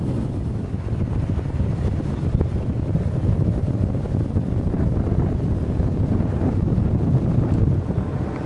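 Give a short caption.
Wind buffeting an outdoor microphone: a low, gusty rumble that rises and falls.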